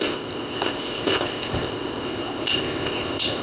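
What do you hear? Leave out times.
Small baked-clay pot pieces being bitten and crunched between the teeth.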